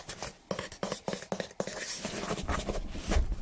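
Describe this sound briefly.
Fingers rubbing, scratching and tapping on a matte black cardboard box.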